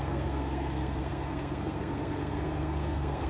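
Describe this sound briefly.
New Holland Dabung 85 hp tractor engine running steadily under load, driving a wheat thresher through its PTO shaft, with the thresher drum running along with it.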